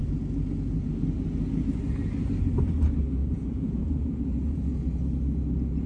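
Steady low engine and road rumble of a moving vehicle, heard from inside its cabin; the deep hum grows stronger about three seconds in.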